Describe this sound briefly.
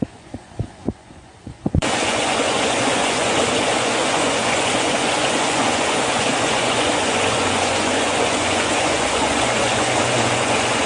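A few short, soft low thumps over a faint background.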